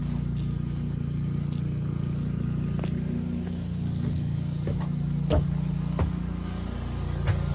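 Footsteps crossing grass and then climbing wooden steps, with a few sharp thumps on the boards in the second half, over a steady low machine hum.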